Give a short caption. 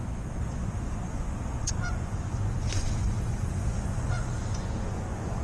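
Geese honking faintly now and then.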